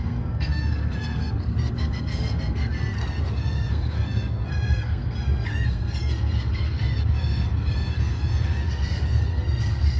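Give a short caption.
Many gulls calling, short arched cries overlapping one another without a break, over a steady low rumble.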